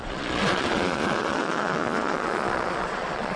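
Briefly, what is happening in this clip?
Sea waves breaking and washing up on the shore, with wind buffeting the microphone.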